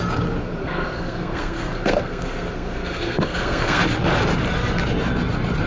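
Colored pencils and a colouring book being handled: a light knock about two seconds in and one sharp click just past the middle. After that comes faint scratching of pencil on paper.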